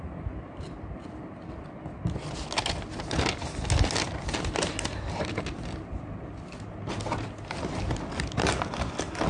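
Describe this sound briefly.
Paper inserts and cardboard packaging rustling and crinkling as they are handled and unpacked, with irregular crackles and light taps.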